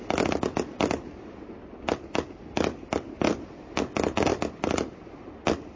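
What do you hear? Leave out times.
Aerial fireworks display.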